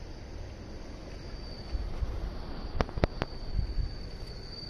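Insect trilling steadily at one high pitch, faint. Three sharp clicks come close together about three seconds in.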